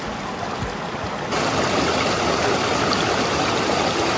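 Running water of a small woodland stream cascading over rocks: a steady rush that gets louder about one and a half seconds in.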